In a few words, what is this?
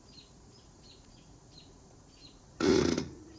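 fuel injector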